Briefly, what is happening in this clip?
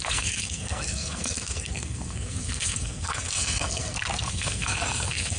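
Shallow paddy water trickling and sloshing, broken by many short, sharp splashes and clicks as a fine current net is lifted out of the flooded field.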